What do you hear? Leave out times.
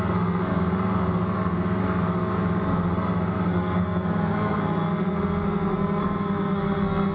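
DJI Phantom quadcopter's motors and propellers in steady flight, a loud, even hum with several held pitches, picked up by the camera mounted on the drone.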